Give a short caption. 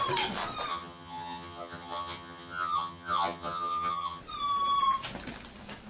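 43-day-old Rhodesian Ridgeback puppies whining.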